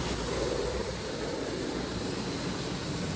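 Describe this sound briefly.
Water jets of an automatic car wash spraying over the windscreen and windows, heard from inside the car as a steady rushing with a low rumble underneath.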